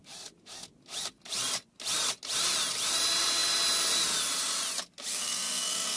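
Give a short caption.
Cordless drill boring a screw hole into a small wooden block, started with a string of short trigger bursts that grow longer.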